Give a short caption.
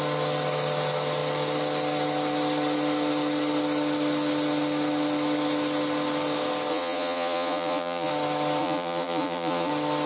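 DIY CNC router spindle running steadily as it mills 6 mm aluminium plate, a hum of several steady pitches over a hiss.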